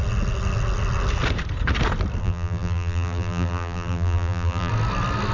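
RadRunner e-bike riding noise: a steady low rumble, with a brief cluster of rattles about one and a half seconds in. Near the end a whine slowly rises in pitch.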